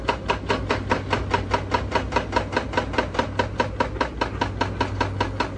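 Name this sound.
hydraulic breaker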